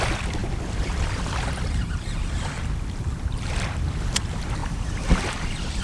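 Wind rumbling on the microphone, with small waves washing onto the shore every couple of seconds. A single thump a little past halfway is the loudest moment.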